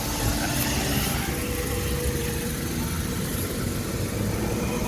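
Steady low hum of an engine running, with a few held tones and no change in speed.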